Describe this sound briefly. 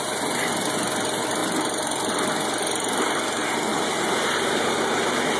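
Pressure washer running steadily, its motor droning, with the hiss of the high-pressure water jet spraying a car's bodywork.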